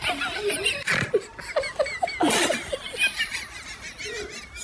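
People laughing in short bursts, with two loud outbursts about a second and two and a half seconds in.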